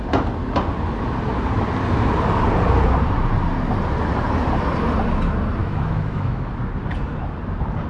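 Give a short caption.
Street traffic: several vehicles pass one after another, the noise swelling and fading.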